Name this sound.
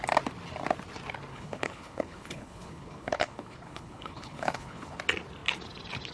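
goat hooves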